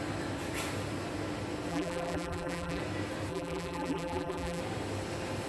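Steady low rumble of city background noise, with a brief high hiss about half a second in.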